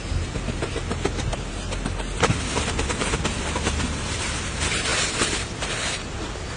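Grass rustling and tearing as it is pulled up by hand, with scattered clicks and one sharper click about two and a half seconds in.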